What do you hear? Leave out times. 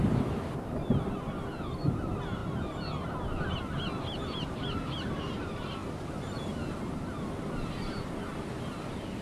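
Surf breaking and washing over a shingle beach, with wind.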